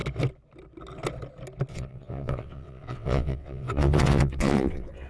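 Branches and twigs scraping, snapping and knocking against the camera as it is pushed through overhanging brush from a kayak: a string of sharp knocks over a low rumble, with a louder stretch of scraping and rustling about three to five seconds in.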